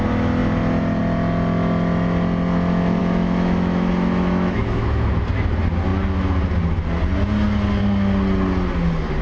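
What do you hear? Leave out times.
Opel Ascona B rally car engine heard from inside the cabin at stage pace, revving hard and climbing in pitch. The pitch drops sharply at each gear change or lift, several times over.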